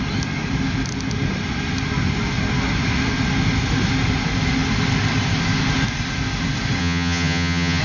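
Diesel locomotive of a freight train running behind the ground: a loud, steady low rumble with a constant hum that cuts in suddenly just after the start.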